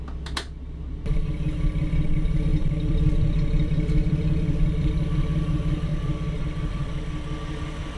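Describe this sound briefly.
Jeep Cherokee XJ being driven, heard from inside the cabin: a low engine and road rumble with scattered clicks and rattles.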